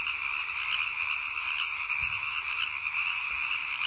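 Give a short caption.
A dense, steady chorus of frogs calling, many voices overlapping without a break.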